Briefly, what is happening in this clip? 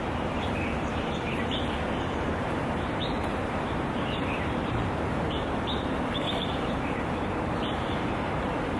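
Outdoor ambience.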